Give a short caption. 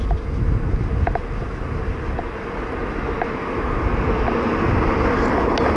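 A car drives past on the street.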